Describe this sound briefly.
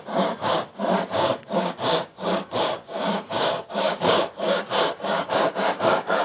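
Japanese ryoba pull saw with large, coarse teeth cutting through a wooden board in quick, even strokes.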